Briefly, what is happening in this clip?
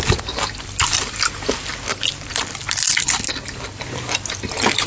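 Chewing and wet mouth sounds of people eating roast suckling pig, with many short smacks and clicks and the soft tearing of the meat being pulled apart by hand.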